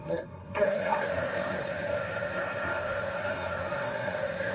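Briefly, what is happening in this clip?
Electric drive motor of a cable boat lift running with a steady whine as it moves the lifting beams.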